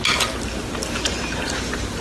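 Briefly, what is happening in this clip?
Metal fork and spoon clinking and scraping on a plate of shredded-turnip som tam, with a few sharp clinks, and quiet chewing of the crunchy turnip salad.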